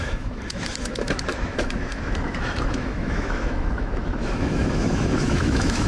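Mountain bike rolling fast down a dirt singletrack: knobby tyres rumbling over loose dirt, with wind on the microphone. A quick run of clicks and rattles comes in the first couple of seconds, and the wind grows louder toward the end.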